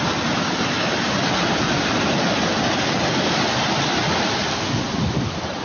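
Big surf breaking and washing up the beach: a steady noise of waves, a little louder in the middle and easing near the end.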